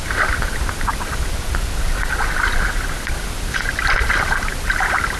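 Shallow stream water gurgling and splashing over stones and leaves in uneven bubbly bursts, over a steady low rumble.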